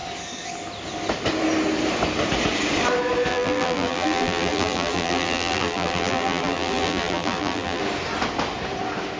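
Enoshima Electric Railway (Enoden) electric train passing over a level crossing, its wheels clattering rapidly over the rail joints, with the crossing's warning bell ringing. A brief higher pitched tone sounds about two and a half seconds in.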